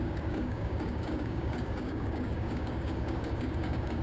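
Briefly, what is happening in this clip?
Class 37 diesel-electric locomotive's English Electric V12 engine running steadily as the locomotive moves slowly past and draws away, with wheel and rail noise over it.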